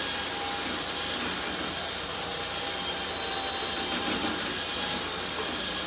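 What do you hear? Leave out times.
Flatbed transporter's winch whining steadily as it hauls a 1926 Ford Model T up the steel loading ramp: a constant high whine over a mechanical hiss.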